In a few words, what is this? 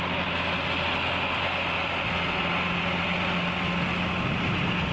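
tractor engine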